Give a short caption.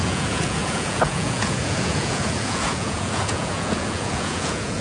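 Steady rush of a cascading mountain stream over rocks, with a few sharp taps on top.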